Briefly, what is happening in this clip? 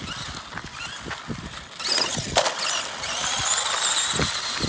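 HS Storm 1/18-scale electric RC monster truck running over loose gravel on pavement: irregular crunching and ticking of its tyres on the grit.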